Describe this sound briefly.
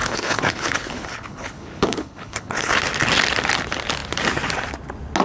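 Clear plastic parts bag crinkling and rustling as it is handled and parts are shaken out of it.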